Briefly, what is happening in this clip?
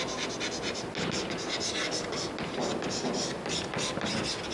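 Chalk writing on a chalkboard: faint scratching strokes broken by frequent sharp taps as the letters are formed.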